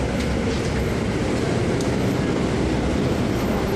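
Caterpillar C13 ACERT inline-six diesel of a NABI 40-foot transit bus running, heard from the rear seat inside the cabin: a steady low rumble.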